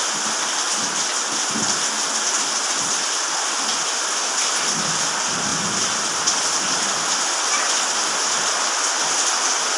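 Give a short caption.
Steady rain pouring down, an even hiss.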